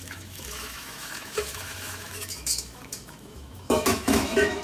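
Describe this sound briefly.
Water poured through a stainless-steel mesh strainer into a pot of soup while a spoon scrapes and presses paste through the mesh.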